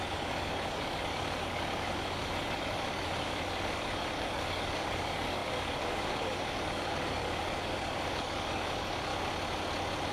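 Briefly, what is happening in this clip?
Fire-rescue truck's engine idling steadily: an even, low, continuous hum that does not change.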